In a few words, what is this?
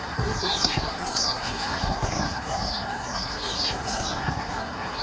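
chirping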